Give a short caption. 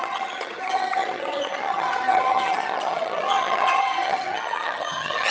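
Live sound of a basketball game in a gym: the ball bouncing on the hardwood court amid many voices from players and crowd, all echoing in the hall.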